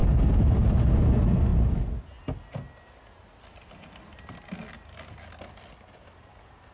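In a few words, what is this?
car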